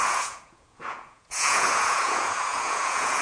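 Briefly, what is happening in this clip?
Suction-feed spray gun hissing as compressed air atomises paint. The hiss starts and stops sharply as the trigger is pulled and released.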